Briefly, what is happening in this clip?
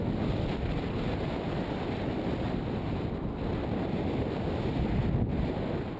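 Loud airflow buffeting the jumper's body-worn camera microphone under an open BASE-jump parachute canopy. It is a steady wind rush with a few brief lulls.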